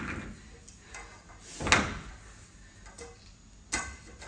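Weight plates being handled on a barbell: one sharp knock about two seconds in as a plate meets the bar or floor, and a lighter knock near the end.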